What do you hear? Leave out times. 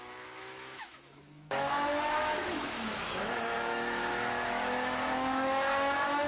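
Several Toyota Supra turbocharged straight-six engines on a chassis dyno, edited back to back with abrupt cuts. After a quieter pull that rises slowly in pitch.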